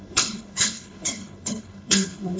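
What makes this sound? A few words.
squeaky toy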